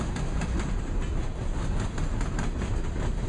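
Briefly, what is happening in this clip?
Freight train cars, covered hoppers and tank cars, rolling past close by.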